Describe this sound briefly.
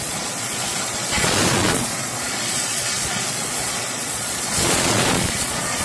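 Laser tube cutting machine cutting holes in a long hollow metal tube: a steady hiss.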